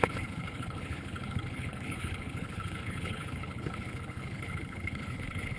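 Motorboat engine running steadily at speed, a fast even chugging with a constant hum above it. Two sharp clicks at the very start.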